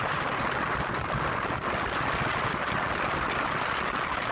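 Steady, even rushing noise of a motorcycle on the move: wind and road noise with no clear engine note.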